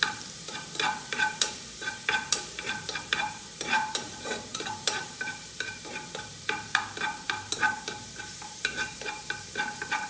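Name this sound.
stirring pot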